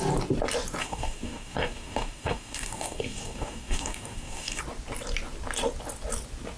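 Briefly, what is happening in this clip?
Close-miked chewing of a nut-filled financier: the nut pieces crackle and crunch between the teeth in quick irregular bites, with soft wet mouth sounds in between.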